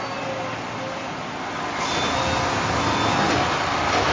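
Electric commuter train's sliding doors closing at a station: a hiss of air comes in about halfway through, then a single sharp thump near the end as the doors shut.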